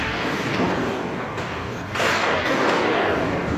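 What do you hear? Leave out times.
Ice skate blades scraping and carving across the ice in long hissing strokes.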